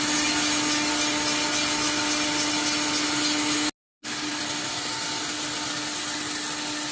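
Four-spindle CNC wooden bowl lathe running and cutting wood: a loud, steady hissing machine noise with a steady hum under it. The sound cuts out for a split second about halfway through, then goes on slightly quieter.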